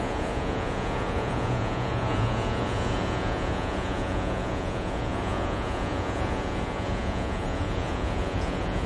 Soundwalk through the Helsinki train station. This is a recording made on an iPhone SE using the now discontinued Sennheiser Ambeo VR headset for binaural "3D" recording. Levels were normailized after.